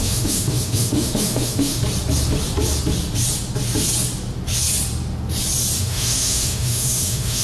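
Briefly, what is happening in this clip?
Hands sweeping and rubbing over a poker table's fabric cloth, smoothing it down onto the table top.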